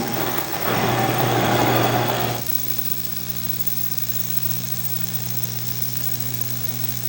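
A louder, noisy stretch of sound for the first two and a half seconds cuts off suddenly. After it comes a steady low electrical hum with evenly spaced overtones.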